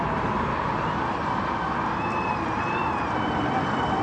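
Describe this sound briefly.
Electric Formula Student race car driving a cone course: its motor whine rises and falls in pitch as it speeds up and slows through the turns, over a steady bed of tyre and wind noise.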